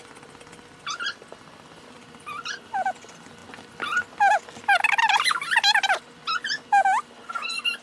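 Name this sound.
pet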